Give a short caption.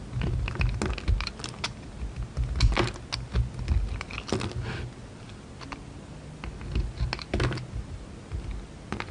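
Utility-knife blade cutting and shaving a bar of soap: irregular crisp scrapes and crunches as pieces and flakes break off, a few of the cuts louder than the rest.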